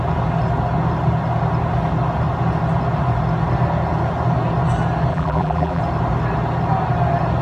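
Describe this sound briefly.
Compressor running with a steady, even hum.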